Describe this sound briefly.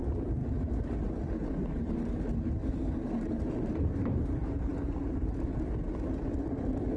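Wind rushing over the camera microphone of a moving bicycle, a loud, steady low rumble with no change in pitch.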